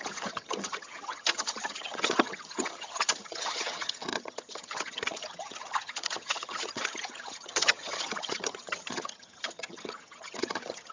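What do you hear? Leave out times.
Water splashing and sloshing against a kayak's hull, rising and falling unevenly with no steady tone.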